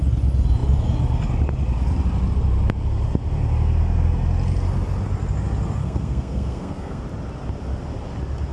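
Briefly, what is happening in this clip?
Road traffic on a town street: cars passing.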